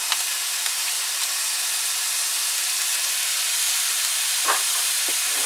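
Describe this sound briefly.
Frozen minute-steak pieces sizzling in a hot cast-iron skillet: a steady hiss.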